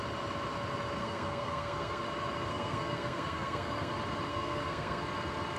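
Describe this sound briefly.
Sur-Ron X electric dirt bike under way: a steady whine from its electric motor and chain drive over tyre and wind noise.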